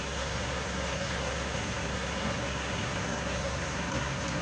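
Mobile crane's diesel engine running at a steady idle-like hum as it holds the lift, with a few light clicks near the end.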